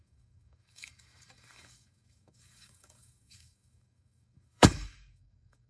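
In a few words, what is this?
bow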